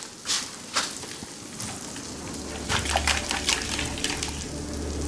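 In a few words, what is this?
frying pan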